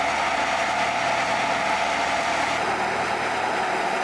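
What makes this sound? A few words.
engine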